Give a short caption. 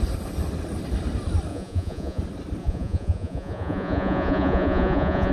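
Train running at a railway station: the rumble dies down.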